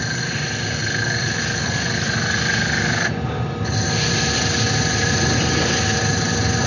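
Metal lathe turning a motorcycle wheel hub while a boring tool cuts its bore: a steady machine hum with a high whine over it, dipping briefly about three and a half seconds in.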